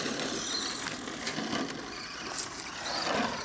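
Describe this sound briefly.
Radio-controlled Team Associated SC10 short-course truck driving laps, its motor whine rising and falling as the throttle comes on and off, with tyre noise over the track.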